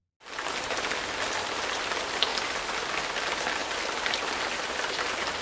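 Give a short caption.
A steady, rain-like hiss with scattered small crackles.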